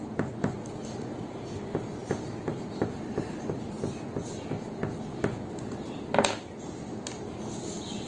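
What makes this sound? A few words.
colouring on paper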